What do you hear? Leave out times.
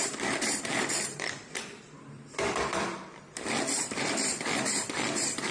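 Pigeon pull-string vegetable chopper being pulled over and over, its blades spinning through cabbage with a rapid run of clicks and rattles.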